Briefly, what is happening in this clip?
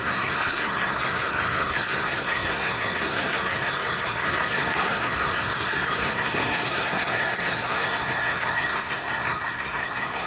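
Homemade kayak pedal drive built from recycled parts being run: the right-angle gearbox and long drive shaft make a fast, steady mechanical clatter.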